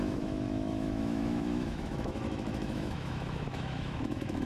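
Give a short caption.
Dirt bike engine running hard, revving up and down repeatedly as it rides through the trail.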